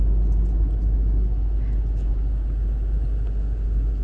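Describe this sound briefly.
Wind buffeting the camera's microphone: a steady, loud low rumble.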